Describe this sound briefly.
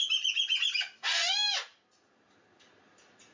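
Moluccan cockatoo calling.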